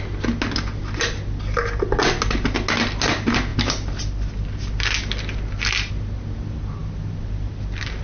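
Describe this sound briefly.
Plastic supplement tub being handled and its screw cap twisted back on.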